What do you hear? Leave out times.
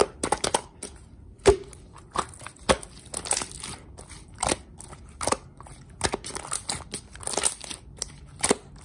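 Pink clear slime being squeezed, pressed and stretched by hand.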